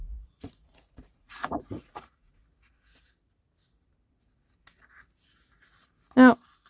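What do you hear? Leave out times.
Card stock being cut and handled on a craft desk.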